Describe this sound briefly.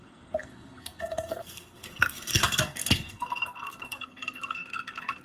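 Whisky poured from a bottle into a glass mug.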